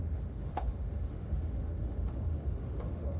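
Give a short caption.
Background murmur of a crowd of people walking in an open courtyard, over a steady low rumble on the phone's microphone.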